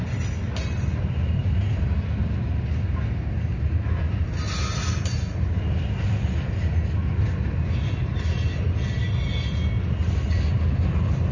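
Freight train cars rolling past on steel wheels: a steady low rumble from the wheels on the rails, with a brief high wheel screech about four seconds in.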